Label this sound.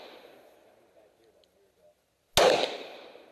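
pistol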